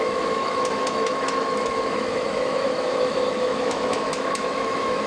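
Klopp 425 metal shaper running through a heavy cut on a vise's flat face: a steady mechanical hum and whine from the machine's drive, with a few faint light ticks.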